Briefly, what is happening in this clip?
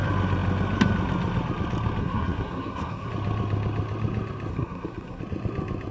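Farm tractor engine running steadily as the tractor drives away across a muddy paddy, its sound slowly fading.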